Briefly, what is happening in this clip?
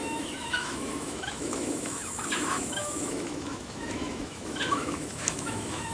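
A flock of Muscovy ducklings pecking and nibbling at a zucchini, their bills pattering softly, with scattered short, high peeps.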